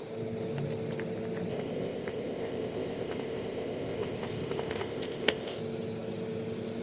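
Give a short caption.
Wooden rolling pin rolling and scraping over dough on a floured silicone mat, with a few sharp clicks, over a steady hum.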